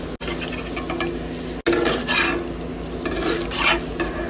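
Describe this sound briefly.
Chicken pakoras sizzling in hot mustard oil as a perforated steel skimmer scoops them out, with a few scrapes and taps of the skimmer against the kadai and steel plate.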